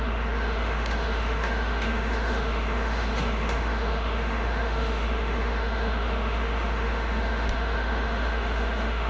a, Cl., Medellín, Antioquia, Colombia - Ambiente Ducto de Ventilación
Información Geoespacial
(latitud: 6.234335, longitud: -75.584978)
Ventilación Edificio Ocarinas
Descripción
Sonido Tónico: Ducto Ventilando
Señal Sonora: Cambios de Frecuencia en la Ventilación
Micrófono dinámico (celular)
Altura: 2,25 m
Duración: 3:02
Luis Miguel Henao
Daniel Zuluaga
Valle de Aburrá, Antioquia, Colombia, October 2021